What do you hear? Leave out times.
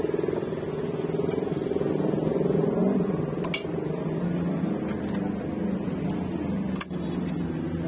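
A motor vehicle's engine running steadily close by, with a few sharp knocks.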